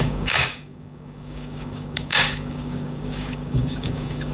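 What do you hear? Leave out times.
Sharp metallic clicks and clacks of a Husqvarna M/40 9 mm pistol's steel parts being handled and worked during disassembly: about ten separate knocks scattered irregularly, some in quick pairs.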